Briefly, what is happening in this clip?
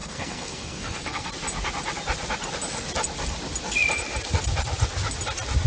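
A dog panting faintly, breathy strokes in quick succession.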